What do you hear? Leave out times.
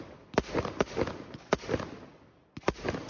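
Aerial fireworks display.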